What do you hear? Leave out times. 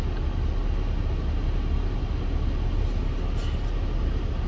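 Steady low rumble inside a car's cabin, from the car running.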